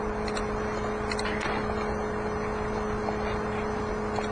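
Steady low electrical hum, with one sharp click about one and a half seconds in and a few faint ticks.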